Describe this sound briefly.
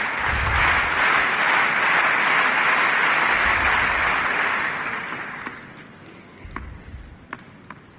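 Crowd applauding a won point.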